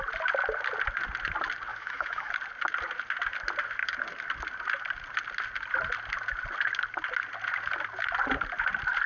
Kos, Greece, yachts pier underwater